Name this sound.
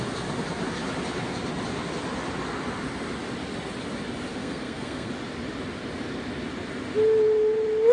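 steam locomotive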